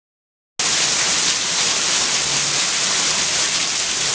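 Silence for about a second, then heavy rain falling steadily, starting abruptly.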